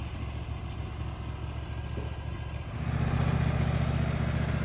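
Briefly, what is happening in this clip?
Wood-Mizer LT15 portable sawmill's engine running while its band blade finishes a cut through a pine cant.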